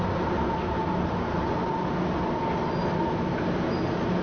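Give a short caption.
Airport tram car running, heard from inside the cabin: a steady rumble of wheels and drive with a held whine over it.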